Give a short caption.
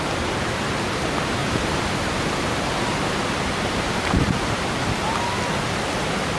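Steady, even rushing background noise.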